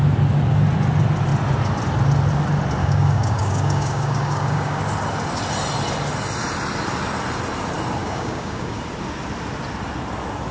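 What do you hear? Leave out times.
Road traffic.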